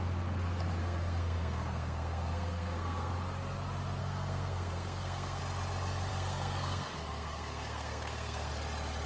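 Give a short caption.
12-valve Cummins inline-six diesel with a P-pump, swapped into a 1972 Ford F100, running at a slow crawl and idle with a steady low hum.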